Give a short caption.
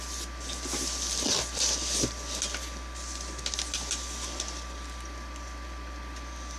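Cardboard advent calendar boxes being handled and shifted on a table.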